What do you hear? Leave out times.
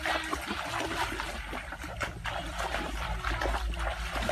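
Barefoot wading through shallow water: irregular splashing and sloshing of legs moving through the water.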